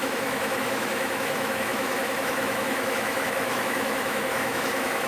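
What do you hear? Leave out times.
A Clausing metal lathe starts up and runs steadily at slow speed, with a three-corner file held against a 3/8 coarse screw thread turning in the three-jaw chuck to clean up the damaged thread.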